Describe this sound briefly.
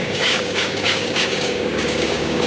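Dairy milking-parlour machinery running: a steady hum from the vacuum pump and milking system, with groups of sharp clicks and metal clatter from the pulsators and the clusters and gates being handled.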